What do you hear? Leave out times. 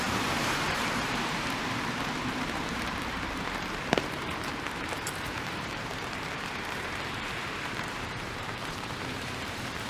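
Steady rain on a wet city street, with the hiss of car tyres on wet pavement swelling and fading as traffic passes.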